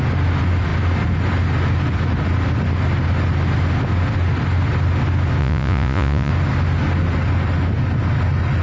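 Heavy diesel machinery droning steadily, a deep even hum with a rushing noise over it, typical of the engines that run an offshore platform and its crane during a personnel transfer.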